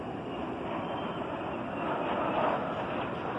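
A formation of jet aircraft flying overhead: a steady jet rumble that grows louder in the second half.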